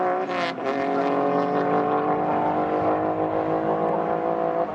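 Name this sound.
race car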